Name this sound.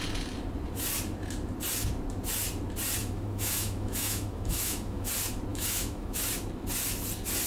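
spray can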